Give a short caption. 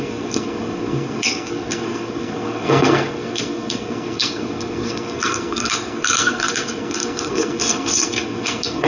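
Snow crab leg shells being cracked and snapped apart by hand, an irregular run of sharp cracks and clicks, mixed with chewing and mouth sounds.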